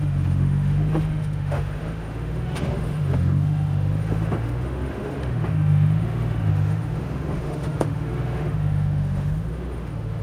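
4x4 engine running at low revs as the vehicle crawls up a steep rocky track, its sound swelling and easing with the throttle. A few sharp knocks come from the tyres and suspension going over rocks.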